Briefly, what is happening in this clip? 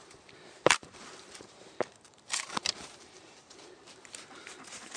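Gransfors Bruks Mini Hatchet chopping into a hardwood trunk.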